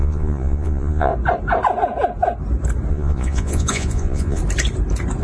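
Hatchling crocodiles chirping in short runs of quick, falling-pitched calls, over a steady low rumble.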